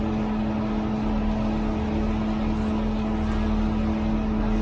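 Cog railway train running steadily, a continuous engine drone with a strong, even hum and rumble beneath.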